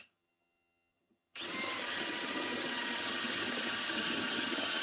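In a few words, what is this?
drill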